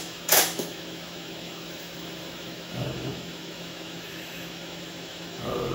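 Two sharp clicks about half a second apart from trading cards being handled and snapped down onto a playmat, over a faint steady hum.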